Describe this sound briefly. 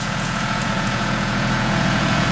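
John Deere 5403 tractor's three-cylinder diesel engine running steadily under working load as the front-loader grapple pushes and lifts brush.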